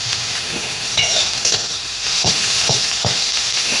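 Sliced onions sizzling in hot oil in a metal kadai, with about five sharp clinks of metal utensils knocking against the pan as they are stirred, between one and three and a half seconds in.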